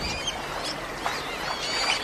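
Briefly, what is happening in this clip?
Saltwater crocodile thrashing its prey in shallow water.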